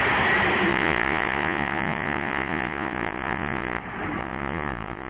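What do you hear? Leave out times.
E5 series Shinkansen passing through the station at speed.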